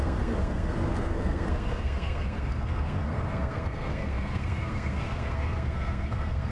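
Steady low rumble of engine and road noise heard from inside a moving tour bus.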